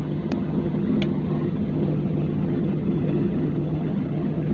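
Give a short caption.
Jet engines of an Airbus A320-family airliner at takeoff power during the takeoff roll, heard from inside the cabin as a loud, steady low rumble.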